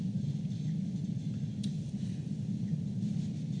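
A steady low rumble of background room noise in a pause between words, with a faint click a little under two seconds in.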